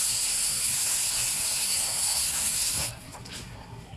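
Kitchen tap running steadily as spinach leaves are rinsed under the stream, a loud even hiss of water that stops abruptly about three seconds in.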